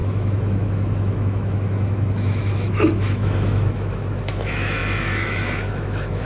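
Electric hair clippers running with a steady buzz, shaving a head. In the second half a rougher, higher rasp comes and goes as the blades work through hair.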